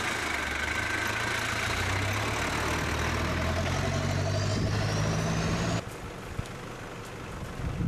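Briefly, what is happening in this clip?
Stones clinking and knocking as they are lifted and tossed aside by hand.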